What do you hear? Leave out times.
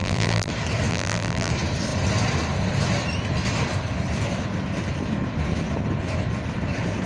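A freight train rolling past close by: a steady rumble and clatter of steel wheels on the rails.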